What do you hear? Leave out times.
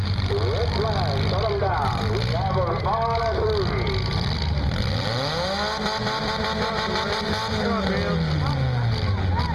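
Engines of battered compact demolition-derby cars running steadily.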